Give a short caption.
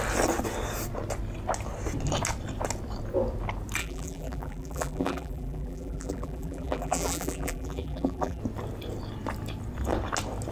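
Close-miked chewing of chicken curry and rice, with crunches and many short, sharp wet mouth clicks scattered irregularly, a few louder bites standing out.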